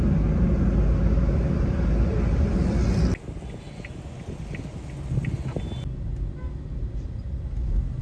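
Road and engine noise inside a moving car: a steady low rumble that cuts off about three and a half seconds in. After the cut comes a quieter traffic hum with a few short, faint ticks.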